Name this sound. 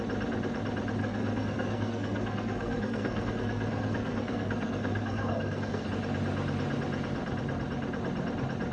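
train compressor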